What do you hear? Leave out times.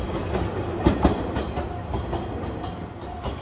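Level-crossing warning bell dinging steadily.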